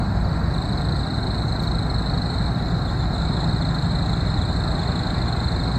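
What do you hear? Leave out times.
Steady outdoor background noise: a low rumble with a thin, steady high-pitched tone running over it.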